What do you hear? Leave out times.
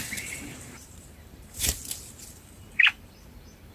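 Bulbul calls at the nest.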